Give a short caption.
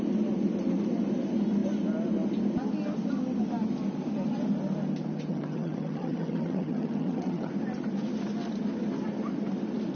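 Steady low hum inside a parked airliner's cabin, with indistinct voices and a few light clicks over it.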